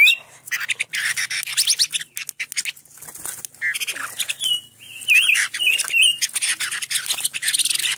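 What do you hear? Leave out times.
Silver-eared mesia singing.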